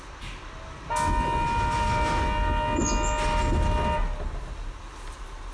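A steady pitched warning tone sounds for about three seconds while the train stands at the platform with its doors open, with two short thuds near its end.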